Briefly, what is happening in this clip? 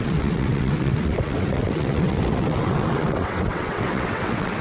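Heavy storm surf breaking and washing up the beach in a steady rush, with wind buffeting the microphone in low rumbling gusts.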